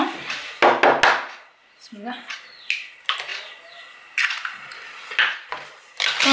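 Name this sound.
whisk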